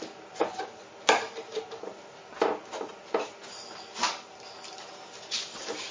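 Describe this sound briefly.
Scattered knocks and clicks of boards and bar clamps being handled.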